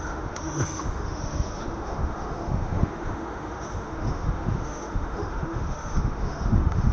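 Bicycle and trailer rolling along a paved path: a steady rush of tyre and wind noise with scattered light bumps. Above it, a bird gives short, high, arching chirps, repeated every half second or so.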